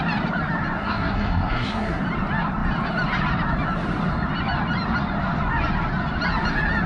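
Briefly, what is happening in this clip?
A huge flock of snow geese calling all at once: a continuous din of overlapping honks and yelps with no break.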